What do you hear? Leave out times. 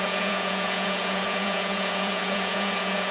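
A small electric motor running steadily, like a power tool or shop vacuum.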